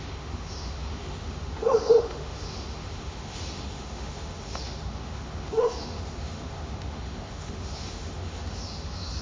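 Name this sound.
bird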